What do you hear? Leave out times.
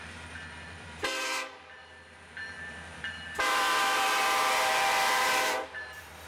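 Union Pacific freight locomotive's air horn sounding the grade-crossing signal: long, long, short, long, the final long blast the loudest.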